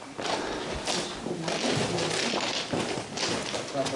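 Footsteps crunching on loose gravel ballast along an old railway track bed, several steps in a row inside a stone tunnel.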